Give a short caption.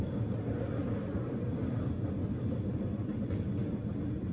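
A Cambodian bamboo train (norry) running along the rails. Its small engine runs under a steady rattling clatter of the wheels over the track.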